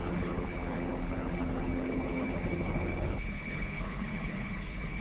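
Helicopter in flight: a steady rumble with a steady high whine above it. The low hum shifts about three and a half seconds in.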